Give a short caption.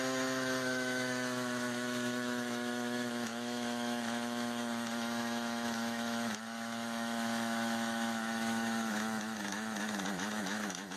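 OS Max 40FP model aircraft engine converted to diesel with a Davis Diesel head, running fast and steady with its propeller on a test stand. Its pitch sags and shifts a few times as the compression screw is adjusted.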